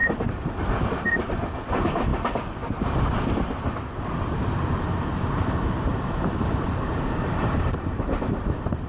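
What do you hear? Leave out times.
Indian Railways passenger train running at speed, heard from inside the coach at the window: a steady rumble of wheels on rail, with irregular knocks and clatters from the track.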